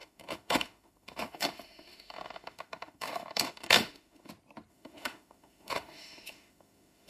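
Stiff clear plastic toy packaging crackling and clicking as it is handled and pulled at, in irregular snaps separated by short quiet gaps.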